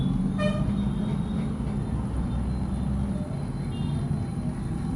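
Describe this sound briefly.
Road traffic running steadily in the background.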